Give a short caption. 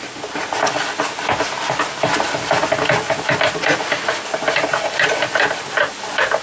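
Screws being turned out of a Vorwerk VR100 robot vacuum's plastic housing with a screwdriver.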